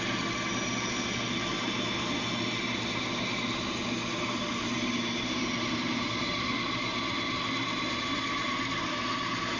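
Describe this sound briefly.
Band saw running and cutting through a cedar board, the blade following a curved line. Steady throughout.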